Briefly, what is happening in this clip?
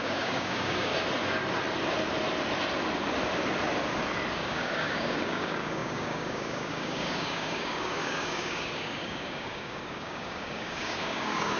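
Twin jet engines of a Boeing 787-10 Dreamliner at takeoff thrust as it climbs away after lift-off.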